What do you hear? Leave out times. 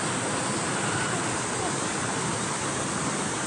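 A steady, unbroken rushing hiss with no distinct events.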